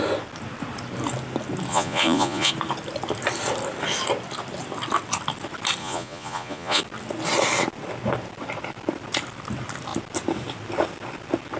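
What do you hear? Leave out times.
Close-miked chewing and mouth sounds of a person eating rice and mutton curry with the fingers: many small wet clicks and crunches.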